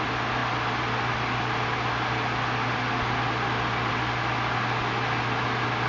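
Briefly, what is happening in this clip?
Steady low hum and hiss of background noise.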